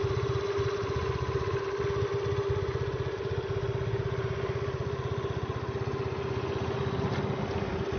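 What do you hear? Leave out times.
Honda Dio FI scooter's small fuel-injected four-stroke single engine idling steadily.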